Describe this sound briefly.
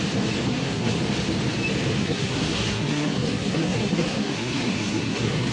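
Train running over rails, heard from inside a coach at the window: a steady, loud rumble of wheels on track.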